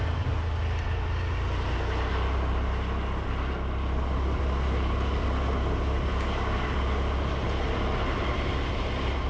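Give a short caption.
A moped riding along with a steady low rumble from its engine and the passing air.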